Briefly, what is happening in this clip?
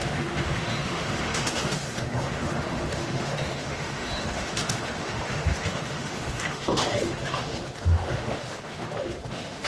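A large aluminium pot of zacuscă vegetable sauce bubbling and sizzling on the stove: a steady, watery hiss. A few sharp clicks and knocks come through it as the eggplant mixture is scraped from a bowl into the pot.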